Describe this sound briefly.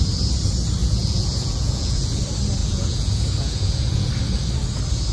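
Steady outdoor background noise: a constant high hiss over a low rumble, with no distinct events.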